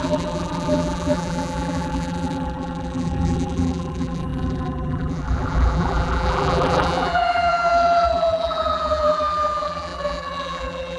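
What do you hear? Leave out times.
Fire apparatus sirens sounding, each tone sliding slowly down in pitch.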